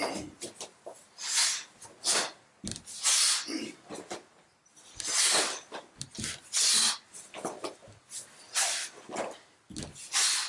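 Sharp, hissing exhalations of two karateka forcing out their breath with each technique of a Goju-ryu kata. They come as a series of short bursts, roughly one a second, with brief quiet between.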